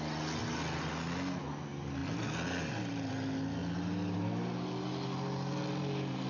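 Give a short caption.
Minivan engines revving hard under load as demolition-derby vans push against each other, pitch rising and falling.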